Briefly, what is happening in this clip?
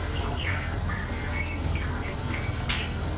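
Budgerigar singing a long warble.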